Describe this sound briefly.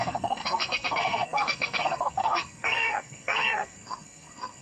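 White-breasted waterhen calling.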